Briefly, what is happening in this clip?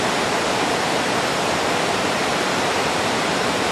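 Middle McCloud Falls, a wide waterfall pouring over a rock ledge into its pool.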